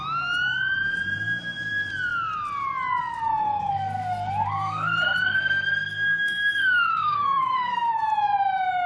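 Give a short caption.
An emergency-vehicle siren wails in slow, even cycles. Each cycle climbs quickly, holds at the top.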